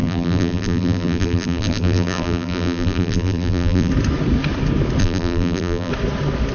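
Mountain bike rolling over a rough trail: a steady low rumble of tyres and wind on the camera microphone, with scattered sharp clicks and rattles from the bike.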